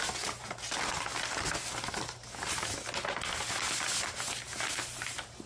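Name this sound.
paper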